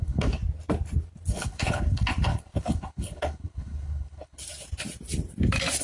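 Irregular clicks and knocks of a rear disc brake caliper being handled and worked loose from its bracket by hand, busiest near the end.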